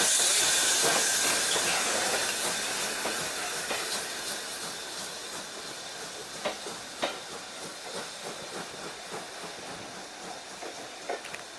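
BR Britannia-class Pacific steam locomotive 70013 Oliver Cromwell pulling away with its train, steam hissing loudly at first and fading steadily as it recedes. In the second half the coaches' wheels clack over rail joints.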